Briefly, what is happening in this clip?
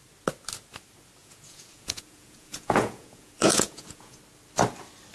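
Irregular sharp taps and knocks of a plastic aerosol-can cap pressed against a painted wall to crush cockroaches.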